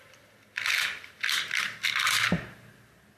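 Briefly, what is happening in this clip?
Plastic 2×2 Rubik's cube being turned fast by hand in a speed solve: rapid clicking and clacking of the layers, in bursts of quick turns broken by short pauses, ending in a few single clicks.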